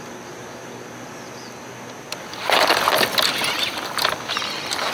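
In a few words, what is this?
fishing gear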